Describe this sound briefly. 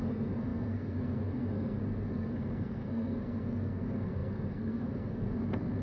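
Steady drone of the tow plane's piston engine pulling the glider on aerotow, with air rushing over the canopy, heard from inside the glider's cockpit.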